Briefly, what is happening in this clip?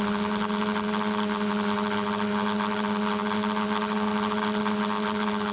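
The RC aircraft's motor and propeller droning steadily, heard from the onboard camera with wind rush.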